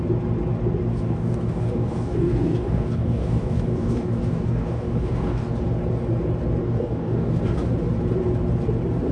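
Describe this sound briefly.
A steady low mechanical hum, with faint pigeon coos a couple of times.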